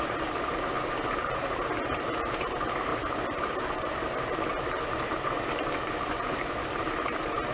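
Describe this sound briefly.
Pot of lima beans in broth at a rolling boil under an ajar glass lid: steady bubbling with scattered small pops.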